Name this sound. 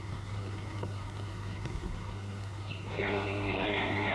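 baby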